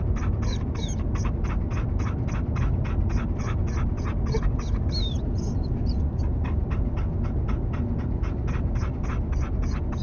Filey, UK - the dog goes to the beach ...
The dog goes to the beach ... very occasionally we have a dog we take to the beach ... it's a rarity for her ... she gets excited and whimpers ... whines ... trills ... chirrups etc ... the whole way in the back of the car ... recorded with Olympus LS 11 integral mics ...